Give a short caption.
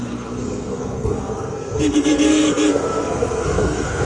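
A car driving on a paved road, heard from inside the cabin: steady engine and road noise, with a few short horn toots along the way.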